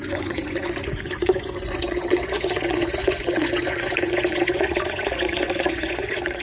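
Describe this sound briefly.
Water running and splashing.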